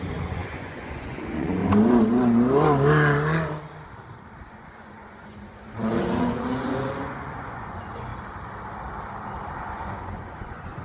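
Ferrari sports car accelerating hard: the engine note climbs, wavering upward for about two seconds before cutting off, then a second sudden burst of revs about halfway through fades away as the car drives off.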